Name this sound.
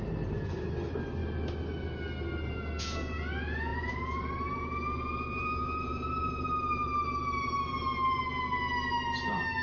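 siren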